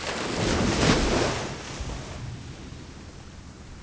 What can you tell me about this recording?
Soundscapes > Nature
WATRSurf-Gulf of Mexico Early Morning Beach Shoreline, strong surf, breaking waves, gulls, 630AM QCF Gulf Shores Alabama Zoom H3VR
Early morning beach shoreline, medium surf, waves crashing.
beach, ocean, shore, surf, water, waves